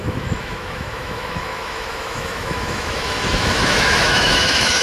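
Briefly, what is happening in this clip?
A passenger train passing at speed.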